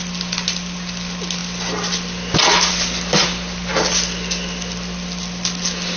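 Scissors snipping and trimming the taped edge of a plastic trash bag: a few scattered snips and plastic rustles, the loudest about two and a half seconds in, over a steady low hum.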